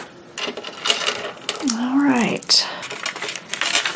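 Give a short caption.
Paper being handled and rustled.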